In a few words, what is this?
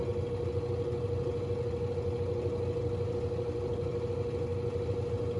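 washing machine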